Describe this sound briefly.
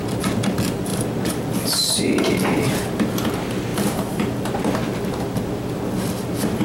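Scattered light clicks and taps from an Asus Q550LF laptop's display assembly and plastic case as the display is wiggled and lifted out of the lower case.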